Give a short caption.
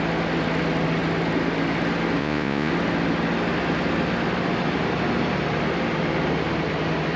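Diesel engine of a MacDon M205 self-propelled swather running steadily while the machine is driven slowly, heard close up from the machine itself.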